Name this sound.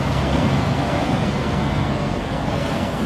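traffic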